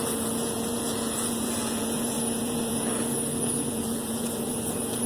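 Steady electrical hum from the equipment of a small electrical room, two even tones over a faint steady rush.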